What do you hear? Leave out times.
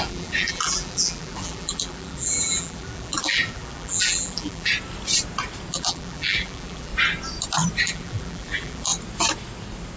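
Computer mouse clicks and keyboard keystrokes, sparse and irregular.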